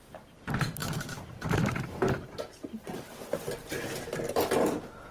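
Irregular light rustling and clicking of objects being handled on a tabletop, such as plastic nail-strip packaging, starting about half a second in, with the loudest clicks near the end.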